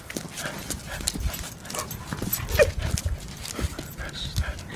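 Light, irregular clicking and tapping of feet on brick pavers as a small dog and a tortoise move about, with a brief higher-pitched sound about two and a half seconds in.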